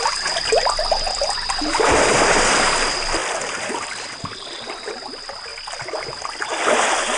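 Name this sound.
water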